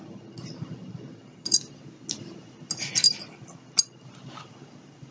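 A metal dog tag on a collar clinking in a few sharp, ringing clicks as a puppy paws and climbs on the dog wearing it, with a quick cluster of clinks about two and a half seconds in. A low rumble runs underneath.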